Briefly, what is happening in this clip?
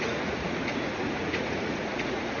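Shallow river running over rocks: a steady wash of moving water, with faint short ticks now and then.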